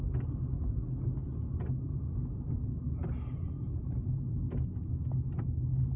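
Steady low rumble of a car on the move, heard inside the cabin, with faint ticks about every second and a half.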